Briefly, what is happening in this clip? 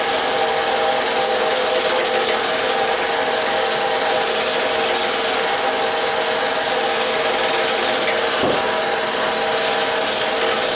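Film projector running.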